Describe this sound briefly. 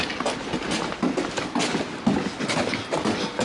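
Footsteps on paving slabs with irregular knocks and rattles as a long steel beam (RSJ) is carried by hand.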